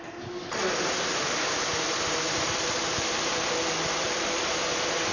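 Two robotic wire-feed (MIG) welding torches strike their arcs about half a second in, then a steady, even welding hiss as they weld pallet-rack load beams.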